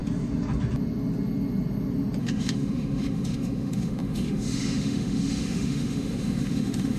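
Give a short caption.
Frying pan handled on an induction hob and an egg cracked into it: light clicks and taps over a steady low hum.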